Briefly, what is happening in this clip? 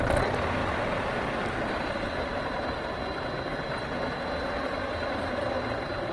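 Radio-controlled car running, a steady noise of its motor and drivetrain with several sharp knocks.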